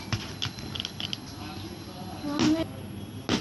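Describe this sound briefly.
Small glass jars with plastic caps being handled in a clear plastic storage box: scattered clicks and clinks.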